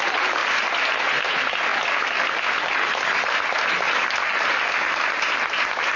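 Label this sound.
applause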